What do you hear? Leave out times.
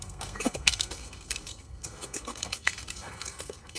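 Cooked snail shells clicking and clattering against plates and each other as several people pick them up and suck the meat out.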